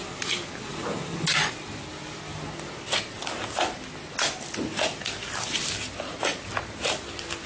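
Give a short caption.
Glossy slime being pressed, kneaded and stretched by hand, making faint, irregular sticky clicks and pops.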